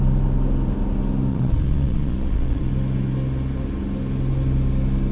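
Sailboat's engine running steadily under way, a low even drone with a slight change in tone about two seconds in.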